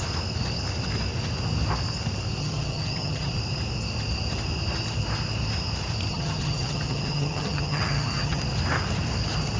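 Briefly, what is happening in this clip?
Steady insect chorus of two unbroken high-pitched chirring tones.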